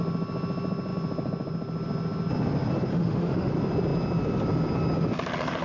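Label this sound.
helicopter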